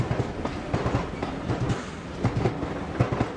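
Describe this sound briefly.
Railway carriages running along the track, the wheels clattering with rapid, irregular clicks over rail joints, heard from an open carriage window.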